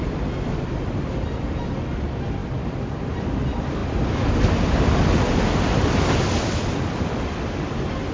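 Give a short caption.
Ocean surf: a steady wash of breaking waves.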